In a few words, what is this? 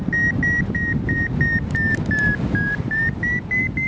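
variometer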